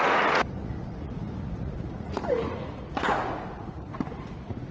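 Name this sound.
tennis rally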